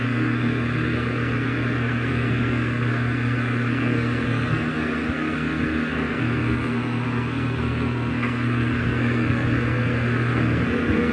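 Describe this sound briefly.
A steady machine hum over a hiss.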